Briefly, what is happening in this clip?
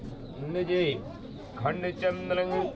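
Hindu priest chanting mantras in long, held tones, several phrases with the pitch rising and falling in arches.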